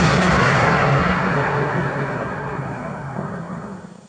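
The closing hit of a news-style intro theme ringing out as a sustained low drone and noisy wash, fading steadily and cutting off at the end.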